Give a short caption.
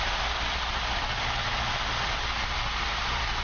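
Cessna 172P's four-cylinder Lycoming O-320 engine and propeller running steadily while taxiing, heard inside the cabin as a low drone under a strong, even hiss.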